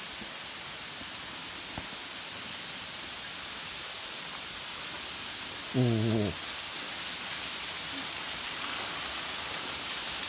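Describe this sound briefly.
A straight-drop waterfall rushing steadily, growing slightly louder.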